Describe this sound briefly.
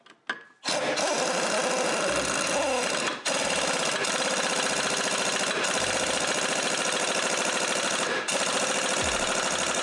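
Impact wrench hammering on a clutch puller bolt, forcing a snowmobile's primary drive clutch off the crankshaft.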